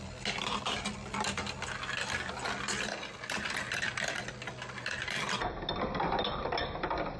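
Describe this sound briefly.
Plastic balls rolling and clattering down a plastic block marble run, through a clear spiral tower and along curved chutes, with irregular clicks and knocks as they drop between pieces. A faint steady hum from the motorized ball elevator runs under parts of it.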